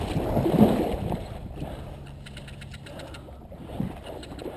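Water splashing and sloshing as someone wades into a shallow stream, loudest in the first second and then dying away.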